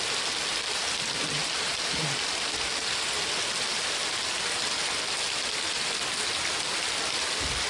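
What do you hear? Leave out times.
Rain falling steadily on muddy, puddled ground, an even dense hiss.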